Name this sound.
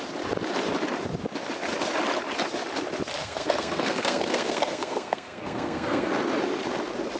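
wind noise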